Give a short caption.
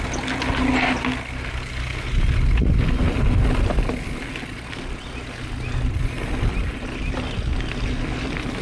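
Mountain bike being ridden over a dirt trail, with wind rumbling on the action camera's microphone and scattered clicks and rattles from the bike over bumps.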